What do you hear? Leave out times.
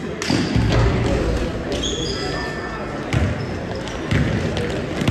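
Basketball being dribbled and bounced on a hardwood gym floor, in sharp repeated knocks, with short high sneaker squeaks from players cutting on the court and indistinct voices of players and spectators echoing in the gym.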